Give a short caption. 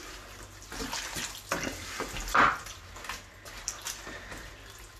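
Hands squishing and kneading a wet yogurt-and-oil marinade into lamb shanks and vegetables in a metal roasting tray: soft, irregular wet squelches with occasional sharper knocks.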